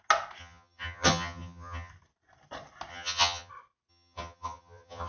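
Small scissors snipping through the plastic blister and card of a toy package: a series of sharp clicks and short crackles with pauses between them, coming faster near the end.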